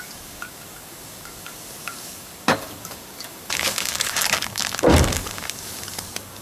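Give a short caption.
Crinkling and rustling of a clear plastic food bag as it is handled.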